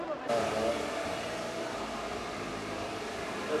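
Handheld hair dryer blowing steadily, starting suddenly about half a second in, with faint voices underneath.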